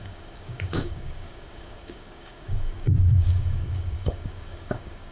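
Clicks and taps of trading cards and game pieces handled on a tabletop: a sharp click about half a second in, a duller thump around two and a half seconds in, then a few lighter ticks.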